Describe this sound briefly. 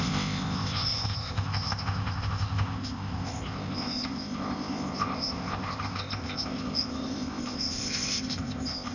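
Bulldozer's diesel engine running hard.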